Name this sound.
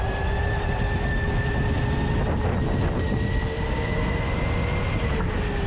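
go-kart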